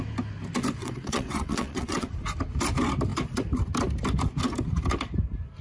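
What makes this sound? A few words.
clicking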